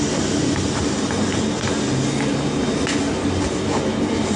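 Wooden ice-cream stick tapping and scraping against a clear plastic box while pressing slime inside it: a scatter of sharp clicks, the loudest about three seconds in, over a steady low hum.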